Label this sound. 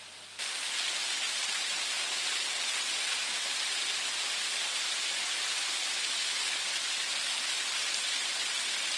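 waterfall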